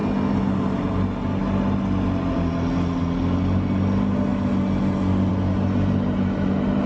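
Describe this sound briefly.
Heavy diesel engine of a logging machine running steadily under load, heard from inside its cab, its drone wavering slightly in pitch.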